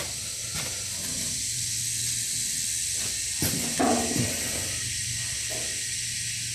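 Steady background hiss with a faint low hum, broken by a few light knocks and a brief murmur about four seconds in.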